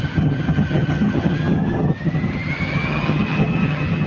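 Boeing 747-400F freighter's four jet engines spooling up: a whine that rises steadily in pitch for about three seconds and then holds, over a low, uneven rumble.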